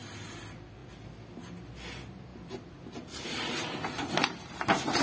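Pencil scratching as it draws lines on a sheet of paper, then the paper rustling as the sheet is picked up and handled in the last couple of seconds.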